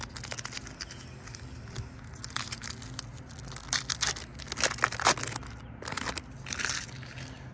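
Crinkly wrapper of a 2007 Topps baseball card pack being torn open and crumpled by hand: a run of irregular crackles and rips, busiest about halfway through, over a low steady hum.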